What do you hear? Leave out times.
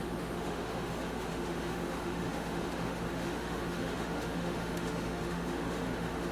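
A steady background hum with faint, light clicks and rustles as hands fold and pin a hem in black fabric.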